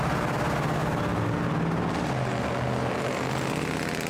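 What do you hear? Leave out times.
Several cars driving past one after another, their engines accelerating loudly with the pitch rising and falling.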